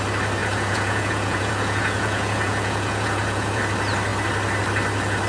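A vehicle's engine idling steadily with a constant low hum. A few faint, short, high falling notes sound over it, about once every second or so.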